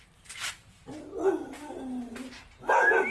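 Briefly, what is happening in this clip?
An animal calling: two short hissy sounds.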